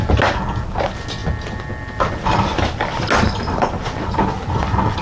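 Sharp knocks and light taps as kittens and toys move on a fabric floor mat, over the faint steady buzz of a small battery-powered Nanobug toy bug, which stops about one and a half seconds in.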